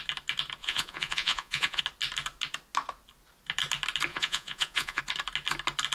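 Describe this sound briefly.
Typing on a KBDfans Tofu 60% aluminium mechanical keyboard with lubed SP-Star Nana 65 g linear switches on an aluminium plate, under GMK keycaps.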